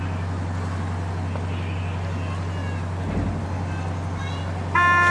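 A deep ship's horn sounding steadily. About four and a half seconds in, a louder, higher-pitched horn suddenly joins it and holds.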